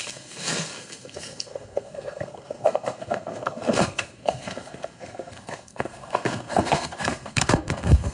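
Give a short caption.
Plastic shrink-wrap on a trading-card blaster box crinkling and tearing as it is unwrapped by hand, with irregular crackles and light taps.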